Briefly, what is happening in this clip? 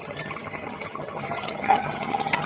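Beef stew bubbling in an open metal pot while a wooden spatula stirs it, a steady wet crackle.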